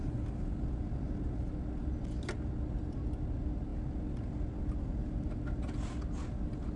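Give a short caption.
Metal clicks and clinks as a pinch-off tool is worked onto a copper refrigerant suction line, over a steady low hum.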